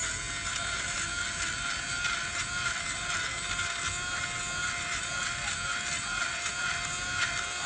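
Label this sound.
fabric shaver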